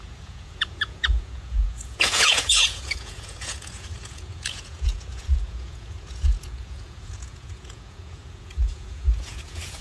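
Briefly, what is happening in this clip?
A baby macaque gives short, high, wavering squeals.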